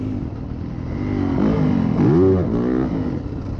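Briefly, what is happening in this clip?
2019 Yamaha YZ450FX's single-cylinder four-stroke engine being ridden hard on dirt, rising and falling in pitch again and again as the throttle opens and closes and the gears change.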